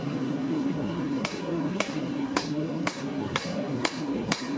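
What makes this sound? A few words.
hammer and anvil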